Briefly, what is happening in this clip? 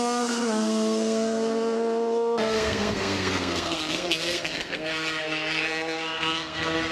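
Peugeot 306 Maxi rally car's four-cylinder engine at full throttle on a hill-climb run. The pitch climbs steadily through each gear and drops back at every upshift.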